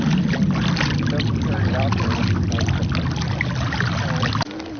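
Small waves lapping and trickling among the pebbles at the lake's edge, with light ticking of water on stones, over a low steady rumble that cuts off suddenly about four and a half seconds in.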